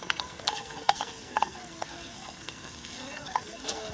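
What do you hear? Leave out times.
Chopped peppers and onion sizzling steadily in oil in an aluminium pot, with scattered sharp clicks of a metal spoon scraping tomato paste out of a tin can and knocking against the pot.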